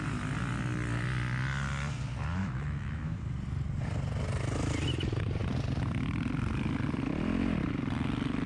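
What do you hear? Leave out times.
Dirt bike engine heard from a helmet camera while riding a motocross track, revving up and falling back over and over as the rider works through the throttle and gears.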